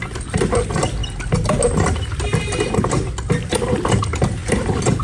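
Cut carrot pieces being washed by hand in a steel bowl under a hand pump's spout: irregular clattering and knocking of carrots against the metal bowl, with splashing water.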